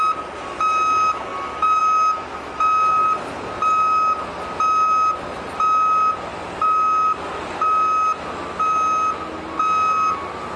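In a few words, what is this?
back-up alarm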